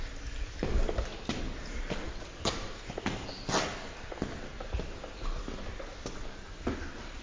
Alléves, France - Marche souterraine
Marche vers la sortie dans la grotte de Banges, changement permanent de l'acoustique suivant la forme des lieux.
France métropolitaine, France